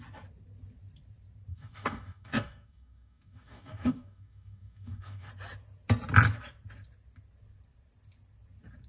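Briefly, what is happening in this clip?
Large kitchen knife cutting raw chicken breast on a plastic cutting board: irregular knocks of the blade against the board.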